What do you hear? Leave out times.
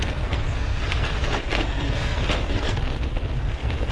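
Mountain bike riding along a dirt trail: wind buffeting a GoPro Hero 11's microphone as a heavy, steady rumble, over tyre noise and a constant stream of clicks and rattles from the bike on the rough ground.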